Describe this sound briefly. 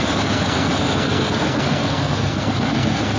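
Caterpillar D8R bulldozers' six-cylinder diesel engines running steadily under load while pushing material, with their steel tracks clattering.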